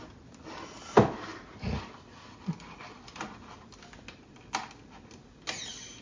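A toddler's hands clicking and knocking a computer mouse against a small wooden bench: scattered faint clicks and taps, with a louder thump about a second in and another just after.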